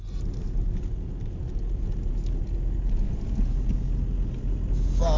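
Car driving on a snow-covered road, heard from inside the cabin: a steady low rumble of engine and tyres that begins after a brief silence at the start. A voice starts just before the end.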